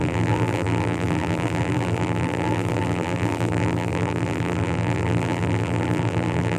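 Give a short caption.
Steady hum of a fan or air-handling blower running at an even pitch.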